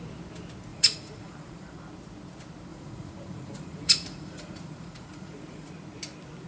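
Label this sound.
woodpecker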